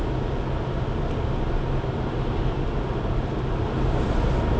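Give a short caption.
Steady road and engine rumble heard from inside a moving car's cabin, swelling slightly a couple of times.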